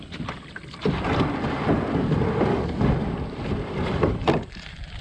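Plastic kayak hull dragged over a gravel and stone shore: a loud grinding scrape with pebbles clicking and clattering. It starts suddenly about a second in and eases off near the end.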